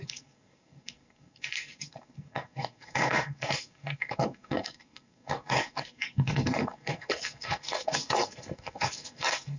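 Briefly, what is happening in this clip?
Foil trading-card pack wrappers being torn open and crumpled by hand.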